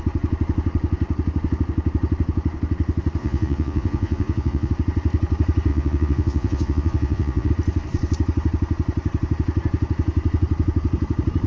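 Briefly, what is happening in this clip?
Small trail motorcycle's engine idling steadily in neutral as the bike coasts downhill on a dirt track, with the tyres crunching over the ground.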